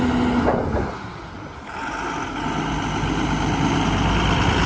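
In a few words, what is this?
truck traffic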